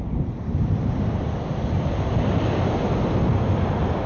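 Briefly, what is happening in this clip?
CFM56 jet engines of an Airbus A321 at taxi power, heard from behind.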